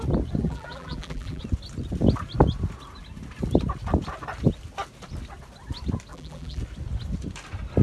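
Baby chicks cheeping repeatedly in short high chirps, with low taps and thuds as hens and chicks peck at a watermelon slice on the ground.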